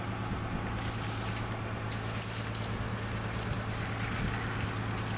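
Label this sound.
boat engine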